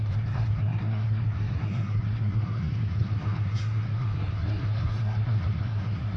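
Passenger ferry's engines running: a steady low rumble, with a few faint knocks.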